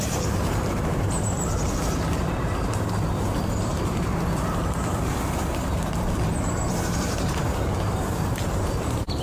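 Outdoor ambience: a steady rushing background with a faint low hum, and a bird's short high trills a few times.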